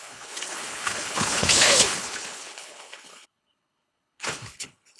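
Rustling of leaves and branches in the bamboo and tree canopy, swelling to a loud rush about two seconds in with a brief creak, then breaking off suddenly; one short burst of the same rustling comes near the end.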